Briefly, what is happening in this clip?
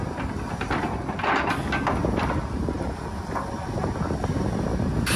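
Kobelco SK250 hydraulic excavator's diesel engine running steadily under load as the bucket digs into soil.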